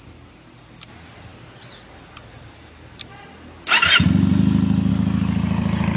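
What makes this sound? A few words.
motorcycle engine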